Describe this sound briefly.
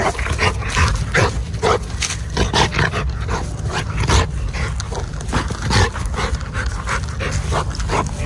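A Rottweiler panting hard while it noses and mouths a ball.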